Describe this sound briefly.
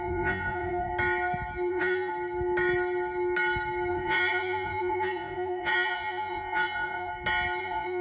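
The single small turret bell of the Marienkapelle on the Sulperg, Wettingen, ringing.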